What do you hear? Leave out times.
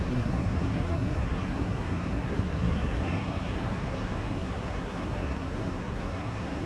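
Boeing 737's twin jet engines at takeoff thrust during the takeoff roll and climb-out.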